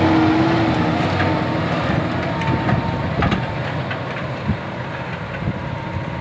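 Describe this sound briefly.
John Deere 6215R tractor's six-cylinder diesel engine running under load while it pulls a Maschio rotary tiller through the soil.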